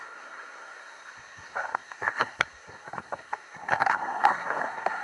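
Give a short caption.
Breaking surf and whitewater rushing along a kayak's hull as it runs in to the beach.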